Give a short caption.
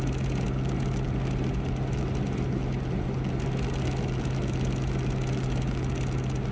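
Car driving steadily at highway speed: an even drone of engine and tyre noise with a strong, steady deep hum that does not change.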